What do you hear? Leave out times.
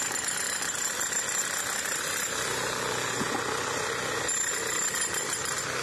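Corded electric demolition hammer chipping concrete, its chisel hammering in a steady rapid stream.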